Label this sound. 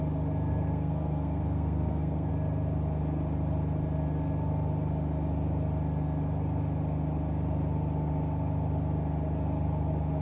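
washing machine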